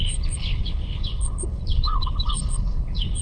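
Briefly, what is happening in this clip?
Birds calling in the surrounding scrub.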